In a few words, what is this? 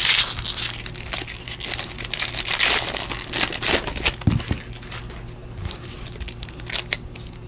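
foil wrapper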